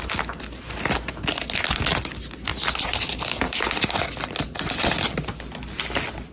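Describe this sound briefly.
Foil wrapper of a Topps Chrome trading-card pack being torn open and crinkled by hand.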